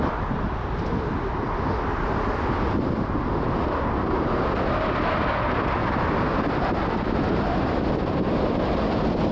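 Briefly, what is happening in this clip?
Steady tyre and wind noise of a moving car, growing a little louder.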